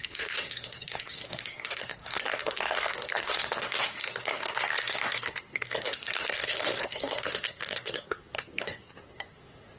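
Foil coffee packet crinkling as it is handled and turned in the hand, in long stretches of crackling with short pauses, stopping about eight and a half seconds in.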